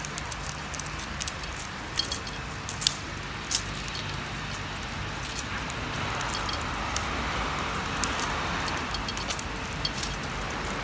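Stroller being pushed over asphalt: the wheels rumble steadily, with many small clicks and rattles from the frame.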